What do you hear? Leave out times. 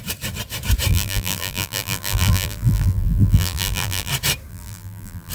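Hand saw cutting through wood in repeated back-and-forth strokes, pausing and starting again, with a few sharp knocks of the wood.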